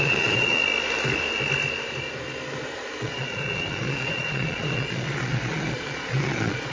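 Electric hand mixer running, its beaters blending vanilla pudding into whipped margarine and powdered sugar for a buttercream. A steady motor whine over a low hum, stopping near the end.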